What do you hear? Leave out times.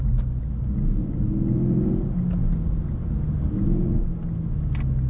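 Lexus IS 500's 5.0-litre V8 running under light throttle, heard from inside the cabin, its low note rising and easing off a few times. Part of the engine note in the cabin is sound piped in through the car's speakers rather than from the exhaust.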